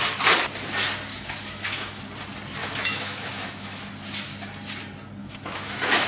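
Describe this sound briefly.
Crinkling plastic snack bag being handled and shaken, with crisp lentil bites tipped out of it onto a ceramic platter.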